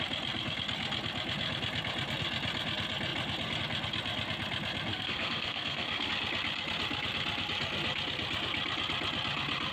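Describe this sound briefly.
Two-wheel power tiller's single-cylinder diesel engine running steadily with a rapid, even chugging as it pulls the tiller along.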